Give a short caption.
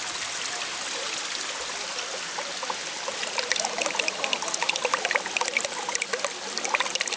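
Small stream running over rocks.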